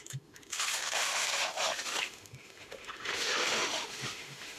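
Plastic and cellophane packaging bags rustling and crinkling as they are handled, twice, each time for a second or so.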